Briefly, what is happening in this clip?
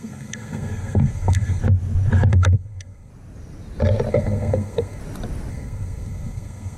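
Handling noise from a shotgun with a camera mounted on its barrel being shifted and aimed.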